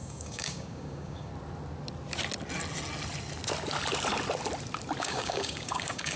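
A hooked fish splashing and thrashing at the water's surface while it is reeled in, in irregular bursts through the second half. A single sharp click comes about half a second in.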